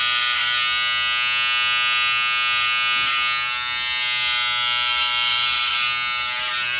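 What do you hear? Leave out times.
Electric hair clippers buzzing steadily as they cut hair at the back of a man's neck.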